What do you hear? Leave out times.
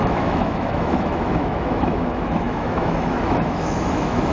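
LNER High Speed Train (HST) with diesel power cars and Mk3 coaches moving slowly through the station: a steady rumble of engine and wheels on the rails.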